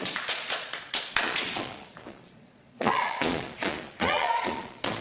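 Step dancers stomping and clapping in unison, a quick run of sharp thuds and slaps. About halfway through the hits stop for a second, then start again with short shouts among them.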